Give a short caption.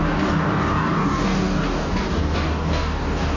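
A diesel passenger train sounding its horn in two short toots.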